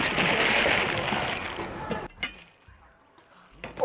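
A wet rag wiping and scrubbing over a car's bonnet, with water sloshing from a bowl; the rubbing stops a little past two seconds in, followed by a single short knock.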